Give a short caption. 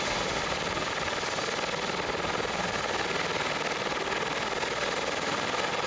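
Light helicopter coming in to land.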